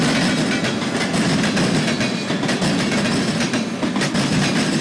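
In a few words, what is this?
freight train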